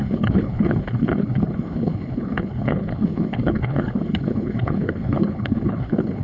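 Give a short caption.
Wind buffeting and road rumble on the microphone of a camera mounted on a mountain bike rolling over rough wet asphalt. It is a steady, loud noise with frequent small rattles and clicks.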